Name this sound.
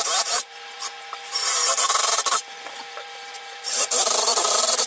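power drill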